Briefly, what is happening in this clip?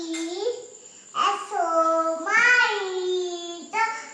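A four-year-old girl singing a rhyme unaccompanied, in short phrases with held notes and brief pauses between them.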